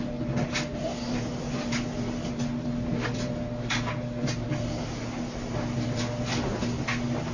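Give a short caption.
Washing machine running through a wash cycle with a steady low hum.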